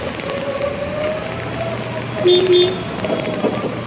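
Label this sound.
forklift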